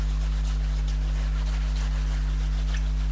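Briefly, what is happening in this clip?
Pen colouring in on a paper plate: faint, irregular scratchy strokes, over a steady low electrical hum.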